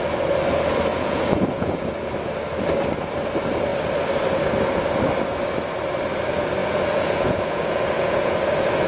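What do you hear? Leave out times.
Bobcat T740 compact track loader's diesel engine running steadily under load as the machine drives and turns on gravel, with the rumble and clatter of its tracks. A steady high hum runs through it the whole time.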